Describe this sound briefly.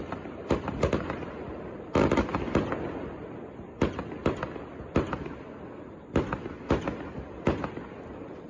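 Fireworks display.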